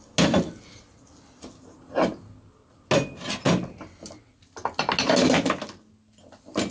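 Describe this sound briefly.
Metal meat grinder being taken apart by hand.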